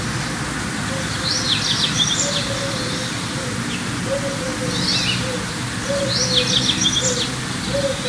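Small bird chirping in short repeated bursts of quick high notes, faint, over steady low background noise.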